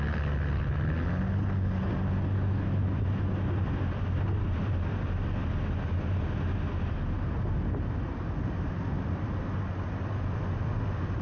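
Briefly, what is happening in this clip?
Car driving along a road: a steady low engine hum over tyre and road noise.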